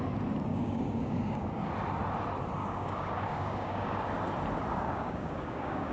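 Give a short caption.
Wind buffeting the microphone over the rumble of a Boeing 737-300's CFM56 jet engines on final approach.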